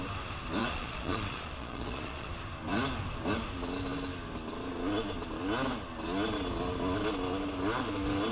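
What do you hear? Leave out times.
2001 Suzuki RM250 single-cylinder two-stroke dirt bike engine under riding load, its pitch rising and falling over and over as the throttle is worked through rough, whooped-out trail. Frequent clattering knocks come from the ride over the bumps.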